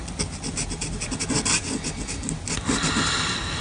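Fine, stiff Nikko "Japanese character" steel dip-pen nib in a bamboo holder scratching faintly across paper as a word is written, a string of short pen strokes. The nib has a slightly scratchy feel on the paper.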